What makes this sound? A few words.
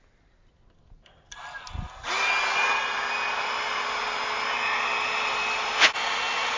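hot-air blower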